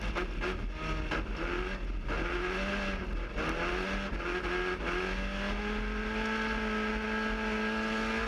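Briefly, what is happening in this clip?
Raspy GM Quad 4 inline-four race engine at full throttle, heard from inside the car.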